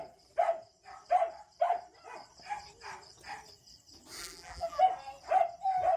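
A dog giving short, sharp barks or yips over and over, about two a second.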